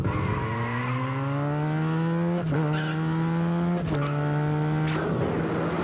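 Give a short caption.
Car engine accelerating hard through the gears.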